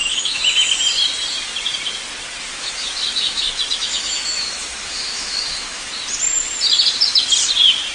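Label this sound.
birds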